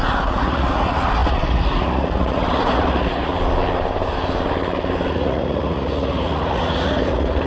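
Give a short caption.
German Army NH90 TTH helicopter flying close by. Its rotor and twin turboshaft engines run continuously, the sound growing and easing as it moves past.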